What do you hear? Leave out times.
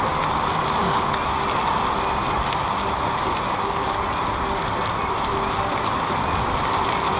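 Steady rushing noise with a faint hum, with no clear events.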